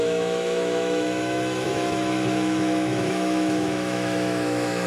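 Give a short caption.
Pulling truck's engine held at high revs under full throttle, its note wavering slightly.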